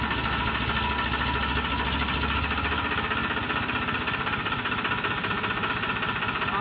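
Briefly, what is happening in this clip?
Farmtrac 45 EPI tractor's diesel engine running steadily under load as it pulls a loaded trolley, its note shifting a few times as the throttle changes.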